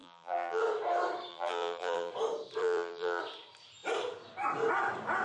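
Dog barking in a kennel, a quick run of short barks about two to three a second, breaking off briefly near the middle and then starting again.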